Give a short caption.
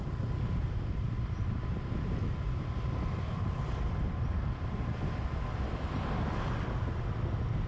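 Road noise from a vehicle driving through town traffic: a steady low rumble with wind buffeting the microphone, and other vehicles passing now and then.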